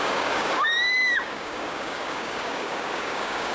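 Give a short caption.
Rushing river water running over rocky rapids, a steady hiss.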